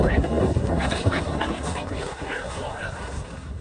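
Wind buffeting the microphone over open water, a low rumble that is loudest at first and eases off, with faint voices in the background.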